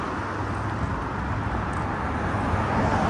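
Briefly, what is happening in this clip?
Road traffic: a steady hum of passing vehicles.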